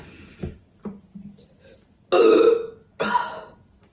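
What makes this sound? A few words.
burp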